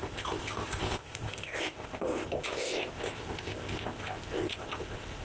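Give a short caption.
Close-miked eating of fatty pork belly.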